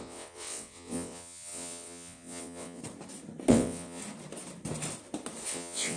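Polystyrene foam packing block being handled and slid around: rubbing and scraping with scattered light knocks, one louder thump about three and a half seconds in, and a short foam squeak near the end.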